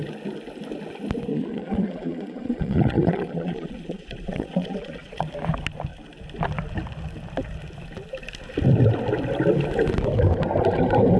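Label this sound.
water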